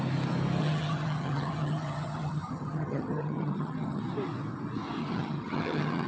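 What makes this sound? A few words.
motorcycle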